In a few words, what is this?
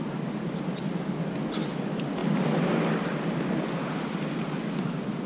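bait wrapping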